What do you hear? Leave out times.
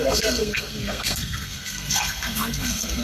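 Footsteps in shallow floodwater on a hard floor: a few scattered, irregular sharp splashes and clicks, under indistinct voices.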